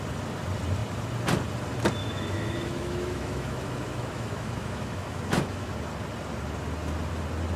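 A car's steady low engine-and-road rumble. A car door clicks open about a second in, with a second click just after, and the door shuts with a knock about five seconds in. The rumble cuts off suddenly near the end.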